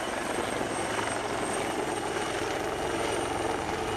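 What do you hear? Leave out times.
AgustaWestland AW159 Wildcat helicopter flying past close by. Its main rotor beat runs steadily over a high whine from its twin turboshaft engines.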